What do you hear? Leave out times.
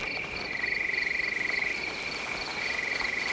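Night-time chorus of trilling frogs or insects.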